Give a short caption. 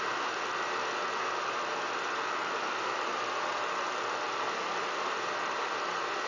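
A steady, unchanging mechanical hum and hiss with no distinct events.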